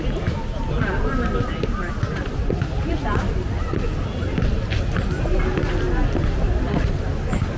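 Footsteps on concrete steps, sharp steps coming about every half second to second from around two and a half seconds in, under people's voices talking in the background.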